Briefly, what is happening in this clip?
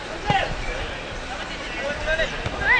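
Distant shouts and calls from youth football players and people around an open pitch, scattered and overlapping.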